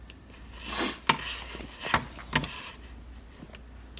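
A computer mouse clicking several times in short, scattered clicks, with a few louder taps and rustles between about one and three seconds in, over a faint low hum.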